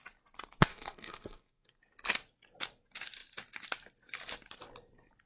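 Small cosmetic product packaging being handled close by. There is a sharp click about half a second in, then scattered crinkles and rustles.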